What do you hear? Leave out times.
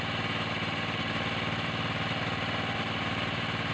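An engine aboard an outrigger fishing boat running steadily at an even speed.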